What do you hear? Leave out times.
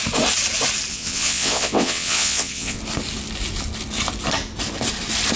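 White tissue paper crinkling and rustling as it is pulled off a backpack strap.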